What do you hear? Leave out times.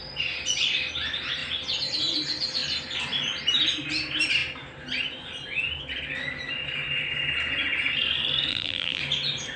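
Domestic canaries singing: fast chattering phrases and rapid trills.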